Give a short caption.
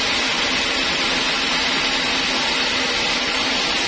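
Band sawmill running steadily: a continuous machine noise with a faint, steady high whine.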